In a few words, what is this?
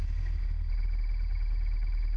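motorcycle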